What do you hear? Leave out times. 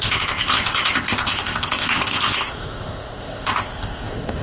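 Computer keyboard typing: scattered single keystrokes.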